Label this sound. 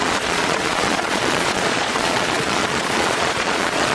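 rain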